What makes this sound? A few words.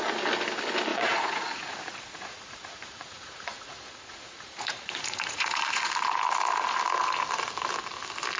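electric kettle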